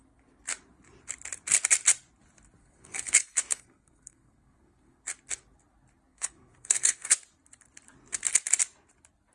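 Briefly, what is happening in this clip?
Yulong V2 Magnetic speedcube being turned by hand: quick runs of sharp plastic clicks and clacks from the layer turns, with short pauses between the runs. The longest run comes first.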